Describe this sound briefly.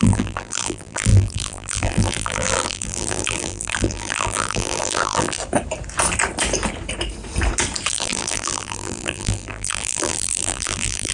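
A person eating spicy chicken lollipops with gravy and rice by hand: wet chewing and biting, with a dense run of irregular smacks and clicks.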